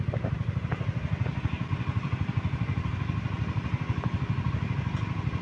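An engine running steadily at a constant speed, a low, rapid, even chugging pulse, with a few faint clicks over it.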